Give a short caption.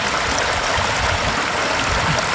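Steady rush of flowing water, with a few brief low bumps.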